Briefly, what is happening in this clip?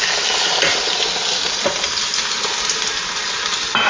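A frozen, oil-sprayed salmon fillet sizzling steadily on a hot electric griddle plate, with a few sharp clicks and pops.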